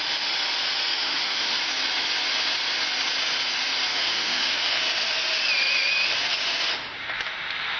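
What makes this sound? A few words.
power drill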